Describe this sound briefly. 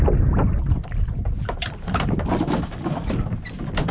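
Wind buffeting the microphone over water washing and splashing around a fishing kayak at sea, in uneven surges that swell and fade several times.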